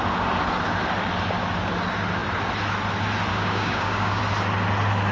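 Road traffic passing: a steady low engine drone over tyre and road noise, growing a little louder in the second half.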